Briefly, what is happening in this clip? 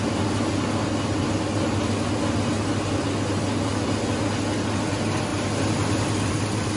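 Rice huller (paddy husking machine) running steadily with a low mechanical hum, paddy grain circulating through it as husking begins.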